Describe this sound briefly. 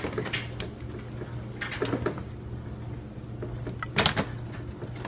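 Irregular light clicks and rustles, in scattered clusters like typing, from a rocking fabric-covered baby swing with a cat moving on its seat. A faint steady hum runs underneath.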